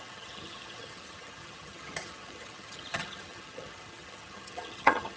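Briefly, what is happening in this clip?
Hot liquid sizzling in a steel trough over a wood fire as a wooden bow core is boiled in it to harden it while keeping it flexible, with a few crackles.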